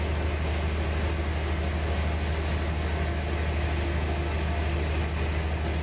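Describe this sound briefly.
Large band sawmill running with a steady, loud low hum and a hiss over it, the blade spinning free before it enters the log.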